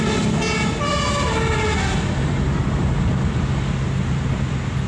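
Multi-tone telolet air horn on a tour bus: a loud blast near the start, then a string of short horn notes at changing pitches for about two seconds. A steady low engine drone carries on after the horn stops.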